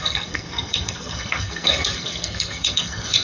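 Stainless steel pot of spinach and minced-meat stew heating toward the boil, with faint, scattered small pops and ticks from the bubbling liquid.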